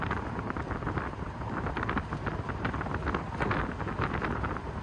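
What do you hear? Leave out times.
Wind rushing over the microphone in the open cockpit of a V8 TVR on the move, with the engine and road noise running steadily beneath it.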